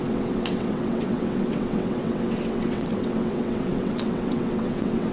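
A vegetable peeler shaving lightly along the edges and corners of a hard salt-bar soap, giving a few faint scrapes and ticks. A steady low hum runs underneath.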